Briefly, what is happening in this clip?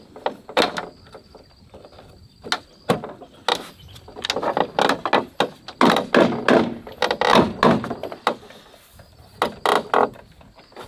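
Hollow bamboo poles knocking and clattering while a bamboo railing is handled and fitted: many irregular sharp knocks, some in quick runs.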